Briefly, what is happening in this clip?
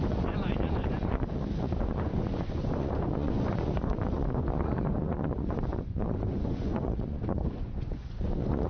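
Steady wind buffeting the microphone on a small fishing boat, with its outboard motor running and choppy sea water washing against the hull.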